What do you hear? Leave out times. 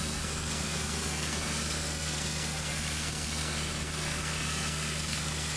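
The 28 HP Kubota diesel engine of an Alkota hot-water pressure washer running steadily under load, with the constant hiss of high-pressure water spraying onto paving stones.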